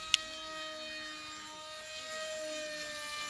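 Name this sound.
RC airplane motor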